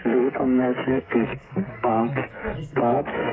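A man's voice speaking in a recorded telephone message, thin and narrow as heard through a phone line.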